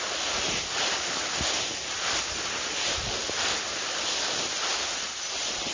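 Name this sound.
footsteps in leaves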